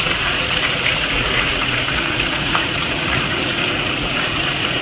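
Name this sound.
water splashing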